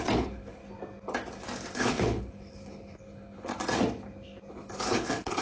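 Manual onion chopper being worked in repeated strokes. Each stroke is a short noisy swish of the blades cutting through onion, coming about once every one to two seconds.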